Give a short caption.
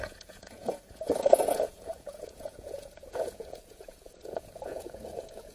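Water sloshing and gurgling against the camera, with scattered scrapes and knocks.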